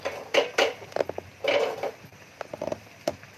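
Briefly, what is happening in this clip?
Lumps of charcoal knocking and clinking in a wire grill basket as it is handled and set over a gas burner: a scatter of short, irregular knocks.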